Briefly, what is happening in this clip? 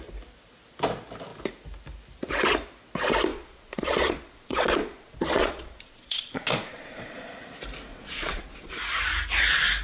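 Sealed cardboard trading-card boxes handled and set down on a table, giving scattered short knocks.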